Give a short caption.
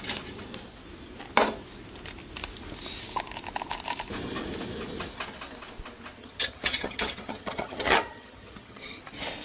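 Metal camp cookware and utensils clinking and knocking as they are handled on a camp table, a scattered run of sharp clicks and clanks.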